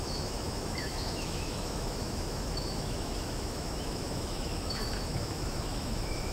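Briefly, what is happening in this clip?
Steady high-pitched drone of insects, with scattered short high chirps over a low rumble of outdoor noise.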